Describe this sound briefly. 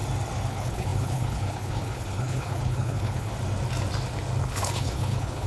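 Water heating in a saucepan on a gas stove under a steady low hum.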